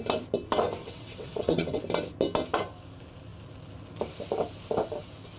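Metal ladle knocking and scraping against a wok as fried rice with egg is stir-fried over a gas flame, over a steady sizzle. The knocks come in irregular clusters, with a pause of about a second and a half in the middle where only the sizzle is heard.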